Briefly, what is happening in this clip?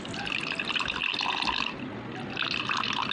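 Evaporated milk poured from a can in a thin stream into a stainless-steel bowl of milk and gelatin cubes, trickling and bubbling as it hits the surface.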